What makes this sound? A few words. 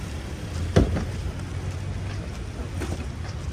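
street traffic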